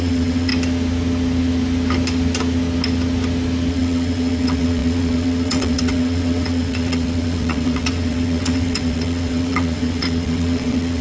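Scattered sharp metal clicks of a wrench working the mounting nuts at the base of a Carter BBS one-barrel carburetor, at an uneven pace, over a steady low hum.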